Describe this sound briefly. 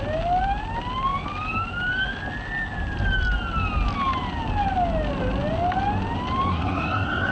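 Emergency vehicle siren on wail, heard from inside the ambulance response vehicle while it drives to a 999 call.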